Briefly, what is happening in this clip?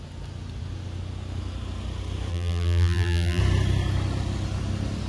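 Motor vehicles passing on a road, their engines swelling up and fading.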